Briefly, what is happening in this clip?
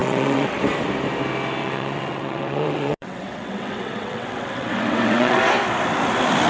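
Ferrari and Lamborghini supercar engines revving hard as the cars accelerate past one after another, loud. The pitch climbs and drops back at each gear change.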